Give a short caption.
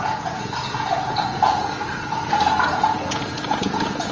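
Newborn Ragdoll kittens suckling at their mother: many small wet clicks and smacks over soft, wavering squeaks.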